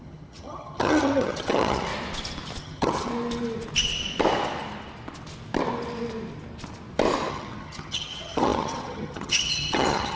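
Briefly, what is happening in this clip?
Tennis baseline rally on a hard court.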